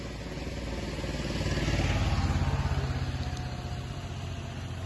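A motor vehicle's engine passing by, growing louder to a peak about two seconds in and then fading.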